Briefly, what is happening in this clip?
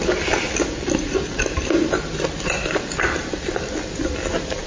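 A person chewing and biting into steamed snake, with many irregular sharp clicks and smacks of the mouth and food.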